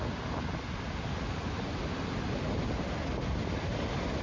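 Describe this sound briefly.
Ocean surf breaking and washing up onto a sandy beach, a steady rush of water, with wind buffeting the microphone as a low rumble.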